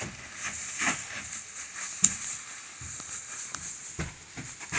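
A cut wooden board being handled and fitted into a slot: scattered faint knocks and light scrapes, with one sharp click about two seconds in and a couple of firmer knocks near the end.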